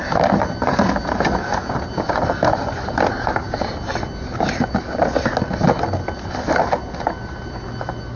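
A cardboard shoebox wrapped in plastic being handled and opened by hand: a string of irregular crackles and rustles.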